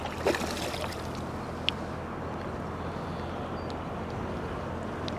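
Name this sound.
water splash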